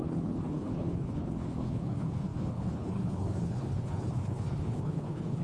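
Road traffic beside a city street: a motor vehicle's engine running close by with a steady low hum, over the general noise of passing traffic.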